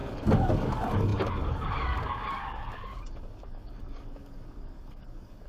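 Car tyres skidding as the car brakes hard and runs onto the dirt road edge. There are sharp knocks about half a second in, then a couple of seconds of rough skid noise that dies away as the car slows.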